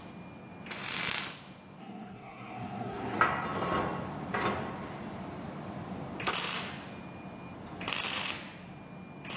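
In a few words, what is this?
welding arc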